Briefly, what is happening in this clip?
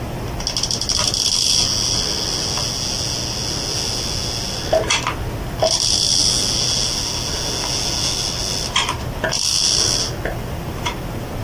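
Mini hot glue gun in use: sharp clicks of the trigger and three high squeals as the glue stick is pushed through the gun.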